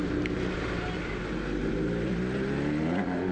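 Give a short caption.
Motorcycle engine running at road speed.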